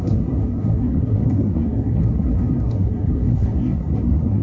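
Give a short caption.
Steady low rumble inside a car cabin, with faint scattered clicks from a plastic fork and eating.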